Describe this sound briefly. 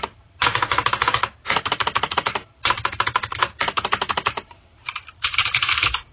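Fast typing on Redragon K585 mechanical gaming keypads, one with brown switches and one with blue switches.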